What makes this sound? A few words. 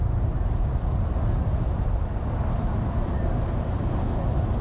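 motor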